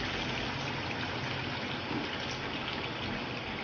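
Chicken curry sizzling and bubbling steadily in oil and tomato gravy in a kadai over the flame.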